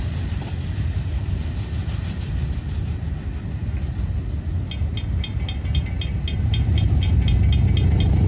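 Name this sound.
crossing bell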